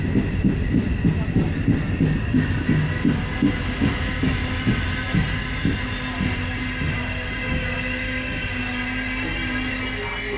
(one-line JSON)
{"title": "Riomaggiore, train tunel towards Corniglia - regional train ride", "date": "2014-05-16 18:26:00", "description": "recording out of the open window of a train ride between Riomaggiore and Corniglia. the volume of the clatter changes rapidly as the walls of the tunnel come closer and farther away from the train.", "latitude": "44.11", "longitude": "9.73", "altitude": "106", "timezone": "Europe/Rome"}